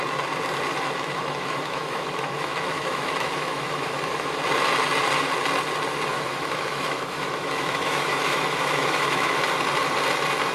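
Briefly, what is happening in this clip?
Jeweller's blowpipe gas torch flame, blown by mouth, running as a steady rushing hiss as it heats a solder joint.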